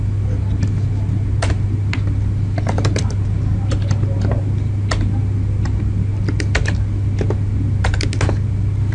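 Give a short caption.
Typing on a computer keyboard: irregular keystrokes in short runs with pauses, over a steady low hum.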